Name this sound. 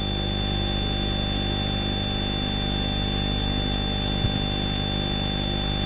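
electrical hum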